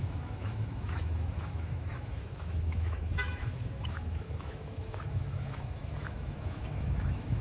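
Footsteps of a person walking while filming, as faint clicks about once a second over a steady low rumble on the microphone. A single brief high-pitched toot sounds a little before the middle.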